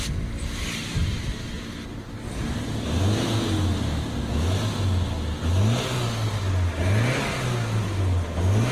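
Nissan CA18i 1.8-litre single-cam four-cylinder engine of an R32 Skyline GXi starting up and running. From about three seconds in it is revved up and down again and again in short throttle blips.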